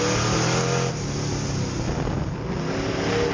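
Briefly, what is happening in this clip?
A Bomber-class dirt-track race car's engine heard from inside the cockpit. It revs up under throttle and falls back off several times in a repeating rise and drop of pitch, as it accelerates and lifts around the track.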